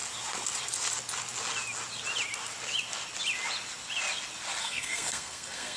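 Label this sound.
horse hooves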